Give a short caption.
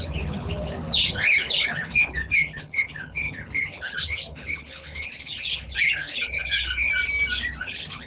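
Dense, unbroken high-pitched chirping and squawking of many small caged birds calling at once, over a faint steady low hum.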